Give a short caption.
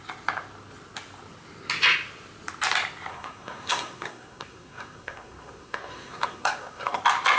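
Irregular clicks, rattles and short scrapes of hands handling the grip of a Revue Super 8 Pocket Sport camera: the battery cover at its base is worked loose and taken off, the small cover plate is set down, and the batteries inside are handled.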